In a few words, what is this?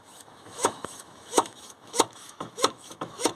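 hand pump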